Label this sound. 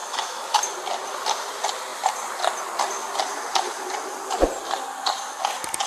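horse hooves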